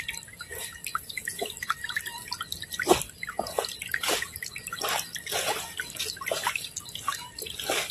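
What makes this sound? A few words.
footsteps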